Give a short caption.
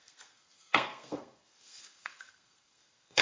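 Woodworking at a bench: faint scraping and ticks.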